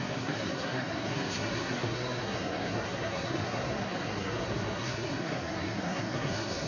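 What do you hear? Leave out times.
Freight train's covered hopper cars rolling past: a steady rumble and clatter of steel wheels on the rails, with a faint, steady high wheel squeal over it.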